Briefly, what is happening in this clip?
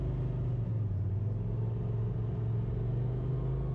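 Polaris side-by-side UTV engine running under way, heard from inside the cab.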